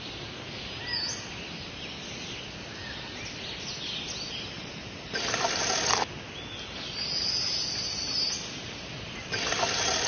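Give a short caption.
Small birds chirping and calling over a steady outdoor background hiss.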